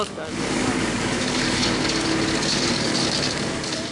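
Cordless drill-driver running steadily for about three seconds, driving a screw into a metal frame.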